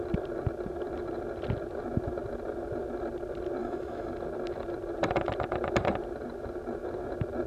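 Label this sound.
mechanical hum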